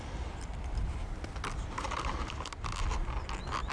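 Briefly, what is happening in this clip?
A clear plastic clamshell lure pack being pulled open and handled, with irregular crackles and sharp clicks. A steady low wind rumble sits on the microphone underneath.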